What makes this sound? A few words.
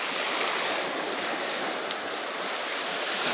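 surf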